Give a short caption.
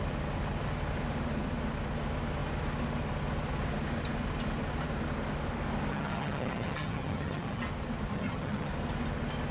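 A heavy diesel truck engine idling steadily, with a few short, sharp metal clinks from the tire work.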